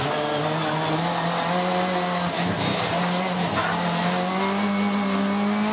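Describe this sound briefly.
Honda race car engine heard from inside the cockpit, running hard through a lap. Its note climbs and falls slowly as it accelerates and slows for corners, with a few sudden dips at gear changes.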